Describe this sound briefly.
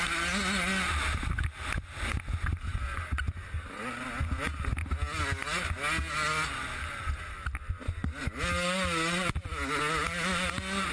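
Yamaha YZ125 two-stroke single-cylinder engine revving up and down over and over as the bike is ridden hard, pitch climbing through each gear and dropping briefly when the throttle is shut. Wind buffets the helmet camera's microphone throughout.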